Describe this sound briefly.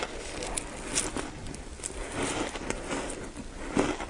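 Close-up crunching of chunks of frozen ice being bitten and chewed: a quick, uneven series of crisp, crackling crunches.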